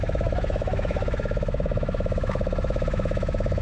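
Fishing boat's engine running steadily, a fast, even throbbing drone.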